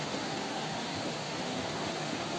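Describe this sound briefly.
Steady rush of a rocky mountain stream and waterfall, water pouring over and between boulders.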